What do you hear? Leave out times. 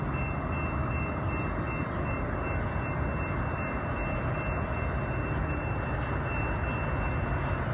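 Low, steady rumble of a distant approaching commuter train, with a thin, steady high-pitched tone over it.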